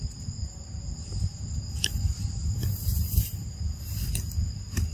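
Insects droning steadily in two high unbroken tones, over a low rumble, with a few sharp clicks and a brief hiss around the middle.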